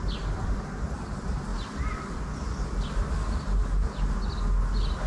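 Bees buzzing around flowers, with short high chirps scattered through it and a low rumble underneath.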